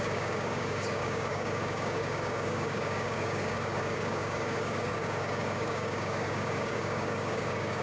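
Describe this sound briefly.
A steady, unchanging hum with a faint hiss underneath.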